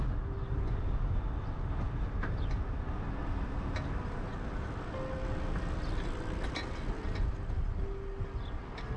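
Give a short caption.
Wind buffeting the microphone of a camera carried on a moving bicycle, a steady low rumble that flutters throughout. Faint short notes and light ticks come and go over it.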